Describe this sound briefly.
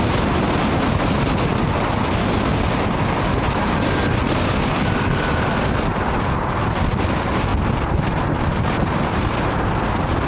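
Steady wind noise buffeting an action camera's microphone on a moving motorcycle, with engine and road noise underneath.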